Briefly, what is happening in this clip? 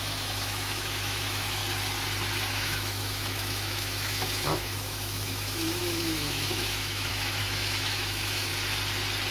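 Mixed vegetables sizzling as they fry in a little olive oil in a pan, stirred with a wooden spatula, over a steady low hum.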